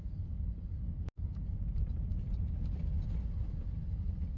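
Hyundai Starex camper van driving slowly along a narrow village road: a steady low rumble of engine and road noise. The sound cuts out for an instant about a second in.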